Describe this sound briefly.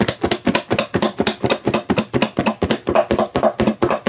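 Plastic cling wrap being pulled and stretched off its roll to cover a bowl.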